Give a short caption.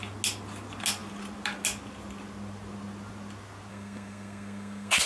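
CYMA MP5 airsoft electric gun firing.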